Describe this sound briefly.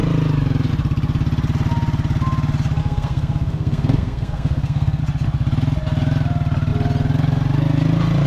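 A loud, steady engine drone that keeps an even pitch.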